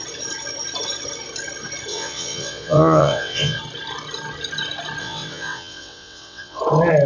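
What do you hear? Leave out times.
Metal lathe running with a parting tool cutting into the back of a steel bolt head, used to square the face: a steady motor hum under a high cutting whine with scraping and rattling chips.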